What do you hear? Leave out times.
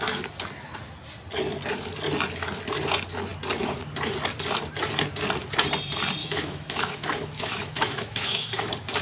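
Hand-milking a cow: jets of milk squirting into a plastic bucket in a quick, even rhythm of short splashing strokes.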